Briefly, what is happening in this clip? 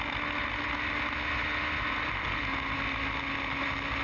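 Onboard sound of a Formula BMW single-seater's BMW motorcycle-derived four-cylinder engine at high revs, its pitch climbing slowly as the car accelerates down a straight.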